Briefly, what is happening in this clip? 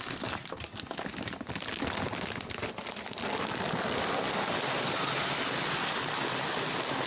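Dried corn kernels pouring into a plastic bucket of chicken feed, a dense, steady rain-like patter of grains.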